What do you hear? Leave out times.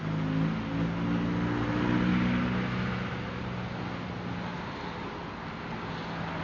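Road traffic.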